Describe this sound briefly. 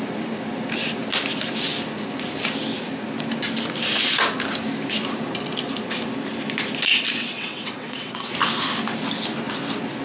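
Cardboard mini-LP replica CD sleeves being handled and slid into and out of a cardboard storage box: a few short scrapes and taps.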